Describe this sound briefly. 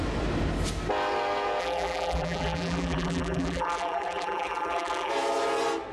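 Nathan K5LLA five-chime air horns on Union Pacific diesel locomotives sounding a series of blasts, some long and some short, over the rumble of the passing engines and wheels on the rail.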